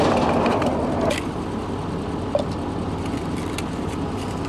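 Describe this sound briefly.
Small plastic clicks as a geocache canister's cap is worked open by hand.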